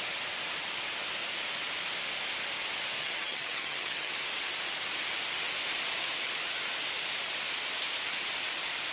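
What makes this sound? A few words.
rain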